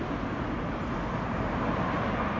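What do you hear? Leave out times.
British Airways Boeing 747-400 on final approach.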